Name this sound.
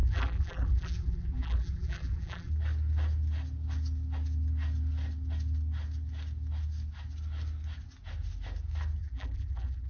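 ratchet wrench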